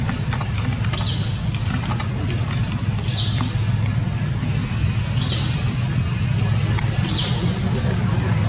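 Insects buzzing steadily at a high pitch, the buzz dipping and swelling about every two seconds, over a low steady rumble, with a few faint ticks.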